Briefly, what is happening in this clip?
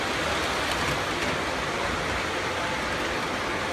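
Electric model trains running on a layout's metal track, a steady rumble and whir of wheels and motors that holds at one level throughout.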